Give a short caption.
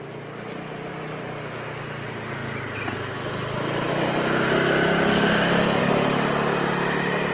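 Birds chirping faintly.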